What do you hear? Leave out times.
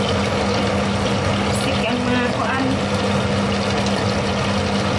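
Chicken frying in a pan: a steady sizzle with a steady low hum under it.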